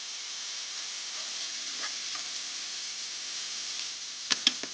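Onions, peppers, diced ham and tomato paste sizzling steadily as they fry in olive oil in a sauté pan, stirred with a wooden spoon. A few sharp knocks near the end.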